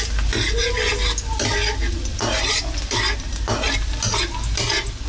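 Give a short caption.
A metal ladle scraping and tapping against a metal wok in quick, irregular strokes while chopped garlic sizzles in hot oil: garlic being sautéed and browned.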